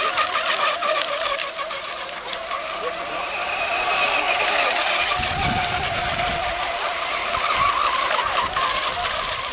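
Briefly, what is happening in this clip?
Several radio-controlled racing hydroplane model boats running flat out in a race, their small engines blending into a steady high-pitched whine that wavers slightly as they circle the course.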